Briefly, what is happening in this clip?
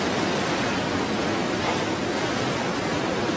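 Floodwater of a swollen, fast-flowing river rushing past, a steady, even rush with no pauses.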